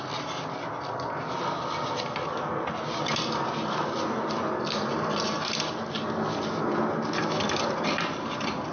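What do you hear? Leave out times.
Toilet tissue rustling and rubbing against a small vacuum cleaner motor as it is wiped and turned in the hands.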